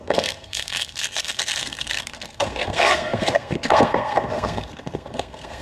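Cardboard box flaps and a cardboard insert being handled and pulled open, with crinkling plastic wrap and many short sharp clicks and knocks; one louder knock about four seconds in.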